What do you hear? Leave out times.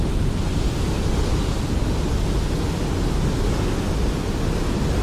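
Ocean surf washing onto a beach.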